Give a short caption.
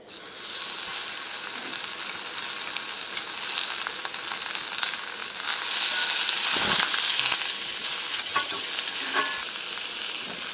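Marbled beef sizzling in a hot Lodge 8-inch cast iron skillet.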